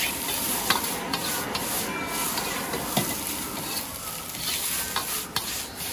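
Fried rice sizzling in a wok with a steady hiss, while a metal ladle and spatula scrape and clack against the wok several times as the rice is stir-fried.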